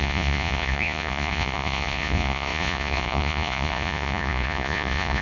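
Waterfall pouring down right at the microphone: a loud, steady rush of falling water with a heavy low rumble and splashing.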